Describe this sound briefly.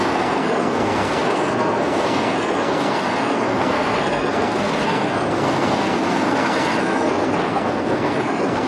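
CSX freight train's cars rolling past close by: a steady, loud rumble of wheels on rail with a regular clickety-clack as the wheels cross the rail joints.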